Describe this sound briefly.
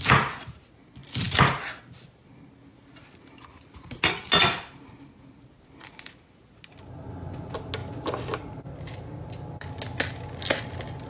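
Kitchen knife chopping vegetables on a wooden cutting board.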